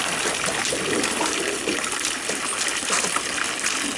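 Water trickling and dripping near the boat, with scattered small ticks and clicks.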